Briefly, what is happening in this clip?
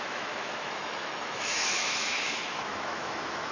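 Steady rushing outdoor ambience by a shallow city stream.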